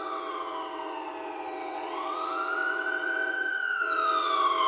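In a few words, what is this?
siren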